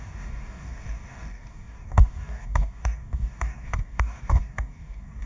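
A horse cantering across grass, heard from the rider's seat: steady wind rush on the microphone, then from about two seconds in a run of sharp knocks from its stride, roughly three a second.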